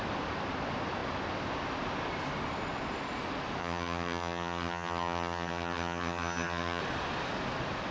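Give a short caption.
Road traffic at a busy city junction, with buses, lorries, vans and taxis, heard from high above as a steady wash of noise.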